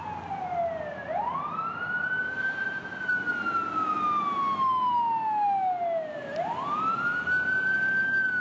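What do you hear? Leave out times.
Fire engine siren on a slow wail.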